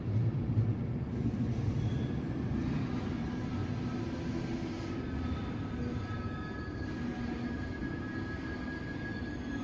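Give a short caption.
Intercity passenger coaches rolling along the platform track, a steady heavy rumble of the running gear with high wheel squeal coming and going over it.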